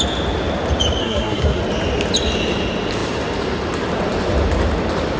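Table tennis hall ambience: scattered clicks of celluloid ping-pong balls hitting bats and tables, over a steady background murmur of the hall.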